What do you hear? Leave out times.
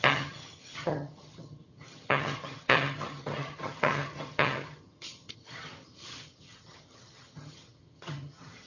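Irregular taps, knocks and rubbing of hands patting and pressing a ball of börek dough flat against a floured countertop.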